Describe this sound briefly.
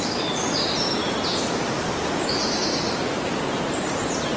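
Forest ambience: a steady soft rush of wind in the trees.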